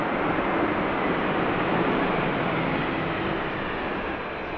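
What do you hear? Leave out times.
Jet airliner passing.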